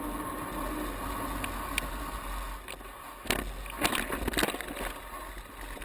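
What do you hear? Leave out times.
Mountain bike riding over a rough rocky trail, with steady wind rumble on the microphone and the bike rattling and knocking over the ground.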